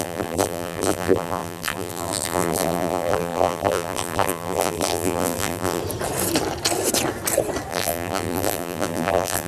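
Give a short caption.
Close-up chewing and mouth sounds of someone eating pork curry and rice by hand.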